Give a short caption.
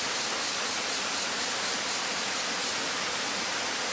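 A low, multi-step river waterfall spilling over rock ledges into a pool: a steady, even rush of falling water.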